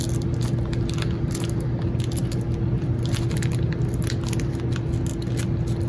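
Trading cards and their cellophane pack wrappers being handled: scattered soft clicks, flicks and crinkles, over a steady low hum.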